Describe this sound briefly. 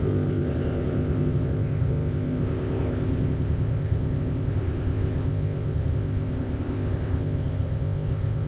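Diamond Twin Star's twin engines, heard inside the cabin, running up to takeoff power.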